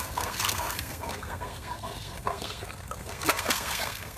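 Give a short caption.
Harlequin Great Dane puppy blowing bubbles with its muzzle under shallow pond water: a faint bubbling and trickling of water.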